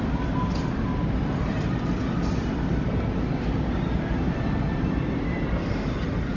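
Steady low rumble of store background noise with a faint hum, broken by a few faint clicks.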